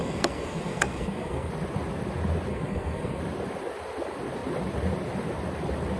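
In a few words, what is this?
wood chopping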